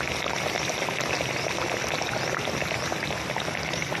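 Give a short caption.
Battered banana slices deep-frying in hot oil: a steady sizzle made of dense fine crackles, with an occasional sharper pop.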